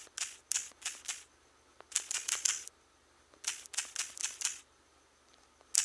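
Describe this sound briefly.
Key taps from typing on a smartphone's on-screen keyboard: quick bursts of sharp clicks, several taps at a time.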